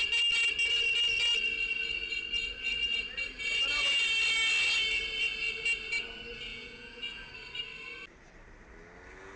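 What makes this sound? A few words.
scooter horn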